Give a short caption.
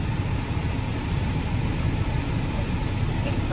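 Steady low road and engine rumble inside a moving car's cabin.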